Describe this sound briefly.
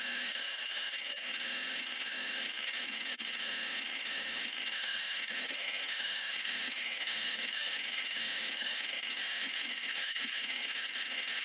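Small CNC router spindle engraving a clear acrylic sheet, giving a steady high-pitched whine and hiss with the bit chattering through the plastic.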